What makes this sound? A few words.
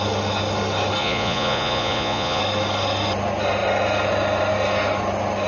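disc sander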